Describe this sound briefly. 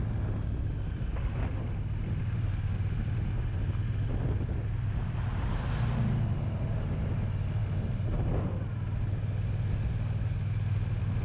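Royal Enfield Shotgun 650's parallel-twin engine running steadily at a low cruising speed, heard from the rider's helmet with wind rushing over the microphone.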